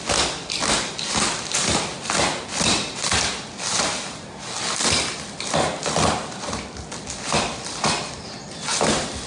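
Bubble wrap and plastic packing film rustling and crinkling as it is pulled and torn off a leather car seat, in irregular bursts one or two a second.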